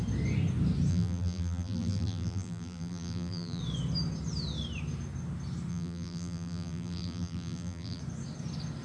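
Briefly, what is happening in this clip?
Small birds calling from a treetop.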